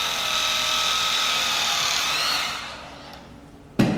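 Battery-powered hydraulic press tool running with a steady motor whine as its 54 mm press chain closes on a stainless steel press fitting. The whine rises slightly in pitch and stops as the press completes, and a short knock follows near the end.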